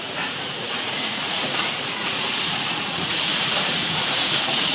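Electric bumper cars running on the ride floor: a steady hiss and rumble that grows a little louder past the middle.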